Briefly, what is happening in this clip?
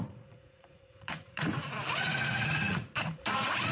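A DeWalt cordless drill driving screws into the sheet-metal top of a refrigerator cabinet: a steady motor whine in two runs.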